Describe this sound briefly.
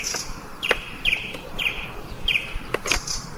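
Wild birds singing and calling throughout in repeated short chirping phrases, with a few sharp knocks in between.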